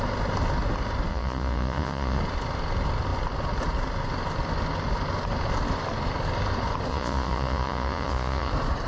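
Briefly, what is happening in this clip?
BMW G310 GS single-cylinder engine running at a steady cruise on a dirt track, mixed with a steady rush of wind and tyre noise.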